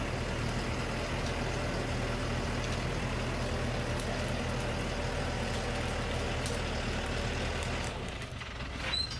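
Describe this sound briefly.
Thaco Forland FC950 4WD truck's diesel engine running.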